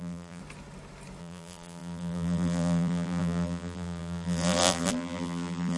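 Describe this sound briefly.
A motor revving.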